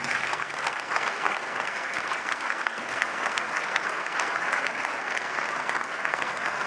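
Audience applauding: many hands clapping together at an even level.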